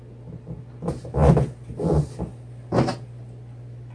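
Paper and tape being handled by hand on a T-shirt: a handful of short rustling, scraping sounds between about one and three seconds in, over a steady low hum.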